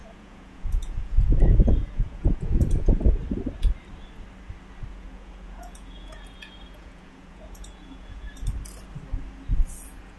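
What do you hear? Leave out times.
Computer mouse clicks and keyboard keystrokes, scattered and irregular, over a faint steady hum.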